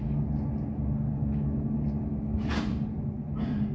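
Steady low rumbling hum of distant machinery or traffic, with two brief rushing noises in the second half.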